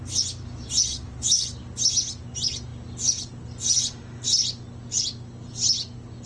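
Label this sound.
house sparrow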